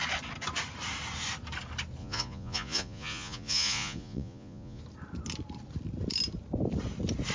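Hand ratchet socket wrench being handled: sharp metal clinks as the socket is handled, then a run of quick ratchet clicks near the end.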